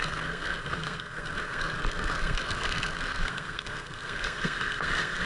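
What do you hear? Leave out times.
Steady noise of riding along a rain-wet street: tyres hissing on wet asphalt and rain hitting the camera housing, with scattered small ticks.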